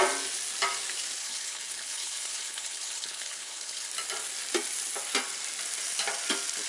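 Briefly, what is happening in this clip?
Sliced potatoes and onions sizzling in oil on a flat-top griddle under a metal basting dome: a steady frying hiss with scattered sharp pops and ticks.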